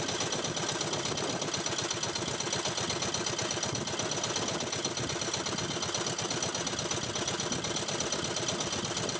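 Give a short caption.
Small engine of a motorized outrigger fishing boat running steadily at an even, low speed, with a fast regular chug of firing pulses.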